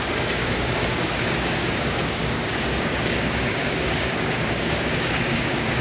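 Steady rushing noise of fast river current around a small fishing boat, with wind on the microphone and a low hum underneath.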